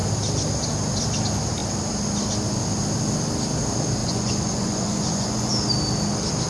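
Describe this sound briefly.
Steady, even chorus of insects calling in a high register, with a low steady hum underneath.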